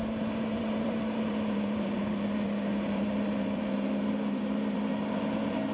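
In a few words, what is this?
motor grader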